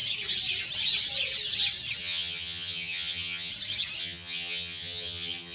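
A dense, unbroken chorus of high, fast, falling chirps from many small birds in the surrounding trees.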